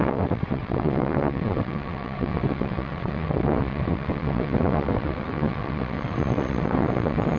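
JR DD51 diesel-hydraulic locomotive running light at low speed, its diesel engines running steadily as it rolls along the track. A faint high squeal joins about two-thirds of the way through.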